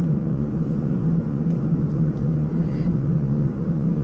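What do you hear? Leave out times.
A few small, sharp clicks and taps of a precision screwdriver and drone frame parts being handled during disassembly.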